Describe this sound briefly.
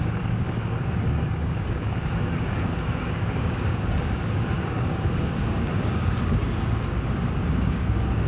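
Steady engine and road noise from moving vehicles.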